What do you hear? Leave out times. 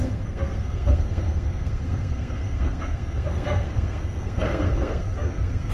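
New York City subway train running along the track, heard inside the car.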